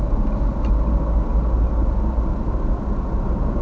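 Car driving, its engine and tyre noise heard from inside the cabin as a steady low rumble.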